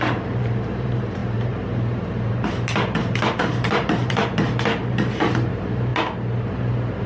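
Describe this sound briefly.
Metal spatulas chopping and scraping ice cream mixture on a frozen steel ice-cream-roll plate.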